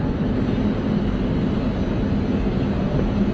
Warsaw Central, Warszawa, Poland - (99 BI) Railway platforms
Binaural recording of railway station platforms.
Recorded with Soundman OKM + Zoom H2n
województwo mazowieckie, Polska, 15 February 2017